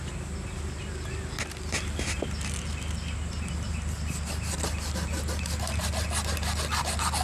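Large knife scraping along an eel's skin, a dense run of quick rasping strokes through the second half, with a sharp click a little over a second in.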